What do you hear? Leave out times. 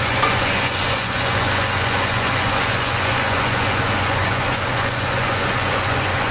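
Chili-garlic sauce sizzling in a wok while a wooden spatula stirs it.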